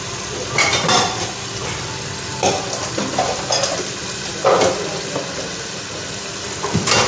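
Metal slotted spatula stirring chicken curry in a metal cooking pot, scraping and knocking against the pot several times, over a faint steady sizzle of the cooking masala.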